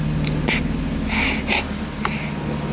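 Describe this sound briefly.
Soft, snuffly breaths and short puffs of air from a young baby, several times, with a few light clicks and a steady low hum underneath.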